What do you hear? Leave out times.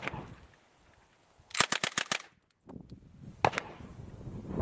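MP 41 submachine gun firing 9 mm rounds, short full-auto bursts of three to six shots mixed with single shots.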